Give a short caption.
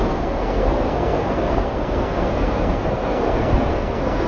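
Steady rush of water pouring over a weir and churning below it, mixed with wind buffeting the microphone.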